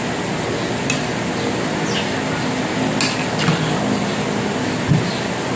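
Light eating sounds over quiet room tone: a handful of faint, scattered clicks of a spoon against a dish, and a soft thump near the end.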